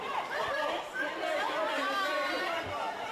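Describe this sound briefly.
Voices on and around a football pitch, players and onlookers calling out and chattering, heard from a distance through the pitchside microphone.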